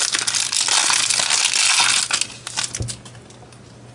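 Foil booster-pack wrapper crinkling in the hands as the pack is opened, steady for about two seconds, then dying away to a few faint handling clicks.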